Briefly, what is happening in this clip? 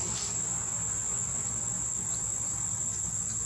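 Steady high-pitched insect drone, with a few faint ticks.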